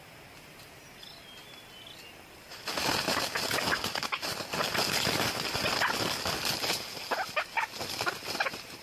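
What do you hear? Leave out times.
Two red junglefowl roosters fighting.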